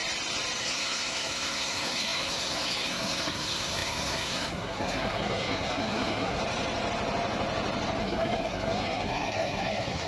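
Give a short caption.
Homemade table circular saw running steadily through teak timber, a constant whine over broad sawing noise.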